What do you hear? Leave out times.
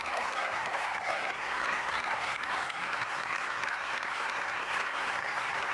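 Audience applauding, loud and steady.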